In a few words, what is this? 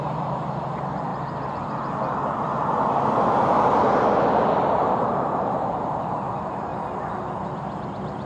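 vehicle noise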